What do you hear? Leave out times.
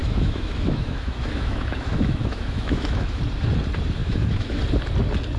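Wind buffeting the camera microphone on a mountain bike ridden fast down dirt singletrack, together with the tyres rolling on the trail.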